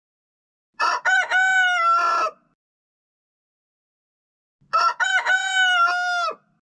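A rooster crowing twice, each crow about a second and a half long.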